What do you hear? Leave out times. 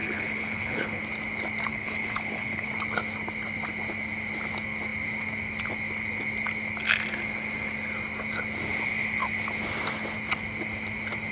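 Crickets chirping in a steady, continuous night chorus, with a fast pulsing trill over a constant high buzz.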